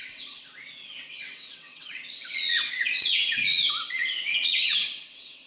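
Birds calling: a busy run of overlapping whistles and chirps, many sliding down in pitch, loudest from the middle until about a second before the end. Underneath runs a faint, steady, high insect trill.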